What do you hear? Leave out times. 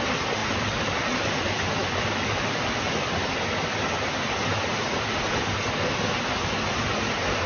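Small mountain waterfall cascading over mossy boulders and splashing into a pool: a steady, full rush of falling water.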